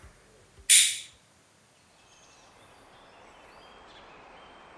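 A short, loud hiss about a second in, then a brief hush before faint outdoor ambience fades in, with faint bird chirps.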